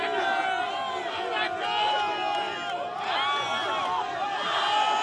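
A crowd of football fans shouting and cheering, many voices overlapping at once.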